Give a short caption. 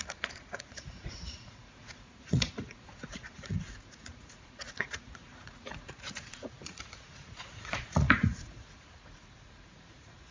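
A cat wrestling and chewing a tennis ball on a hardwood floor: soft, scattered scratches, rustles and clicks of claws, teeth and fur on the ball and the floor.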